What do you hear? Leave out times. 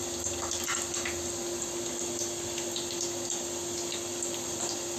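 Hot oil from deep-frying chakli crackling, with many small, irregular pops over a faint steady hum.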